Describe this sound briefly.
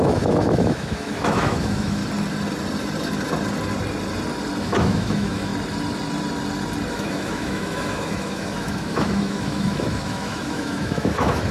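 Electric trailer winch running with a steady motor hum as it reels in its steel cable and drags a scrap motorcycle up a steel diamond-plate deck. Scattered metal knocks come throughout.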